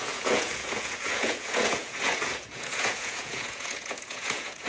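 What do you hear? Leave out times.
Plastic bubble wrap crinkling and crackling as it is handled and peeled open, with irregular sharp crackles and rustles throughout.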